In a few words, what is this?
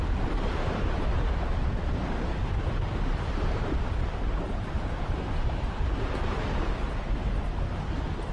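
ocean waves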